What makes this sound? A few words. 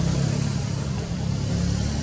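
engine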